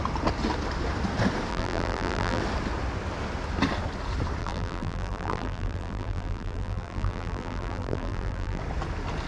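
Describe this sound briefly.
Wind buffeting the microphone and water lapping around a small boat, with a few light knocks.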